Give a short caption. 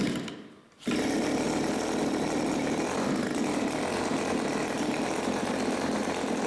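Turnigy TP31-T 31cc twin-cylinder two-stroke gas model-aircraft engine being hand-started cold with the choke off. It fires in two short bursts.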